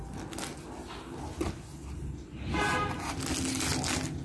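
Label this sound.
plastic wrapping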